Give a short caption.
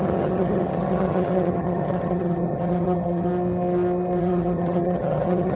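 Electric motor and propeller of a GoDiscover flying wing running at a steady pitch under wind rush.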